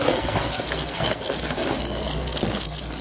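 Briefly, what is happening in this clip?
Road bicycles riding at speed in a racing pack, heard from a camera mounted on one of the bikes: steady wind rushing and buffeting over the microphone, with the rolling noise of tyres and bikes underneath.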